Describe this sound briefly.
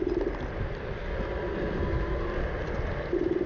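Dualtron Mini electric scooter's hub motor whining under way. The steady tone comes and goes with the throttle and rises in pitch as the scooter speeds up, over a constant rumble of wind and tyres on the road.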